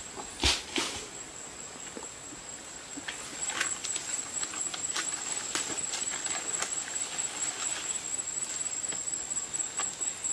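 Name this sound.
insect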